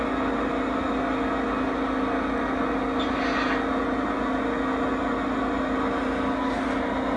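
O gauge model passenger cars rolling past on three-rail track, a steady hum and rumble of metal wheels on the rails, with a brief faint hiss about three seconds in.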